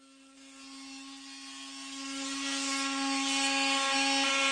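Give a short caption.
Electric orbital sander running steadily against a steel gun receiver, a whine over a sanding hiss.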